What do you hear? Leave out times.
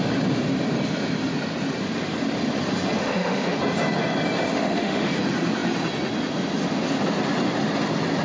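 Freight train cars (hoppers and tank cars) rolling steadily past, steel wheels clattering on the rails in a continuous loud rumble of running gear.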